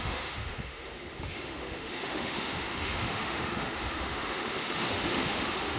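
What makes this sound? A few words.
ocean waves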